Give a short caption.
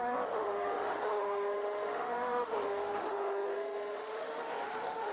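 V8 Supercar's 5-litre V8 racing engine at full throttle, its pitch climbing in each gear and dropping sharply at each of several upshifts.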